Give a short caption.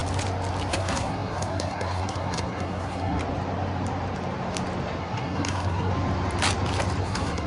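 Wrapping being slit and a paper label peeled off a rolled foam yoga mat: faint scratches and crinkles.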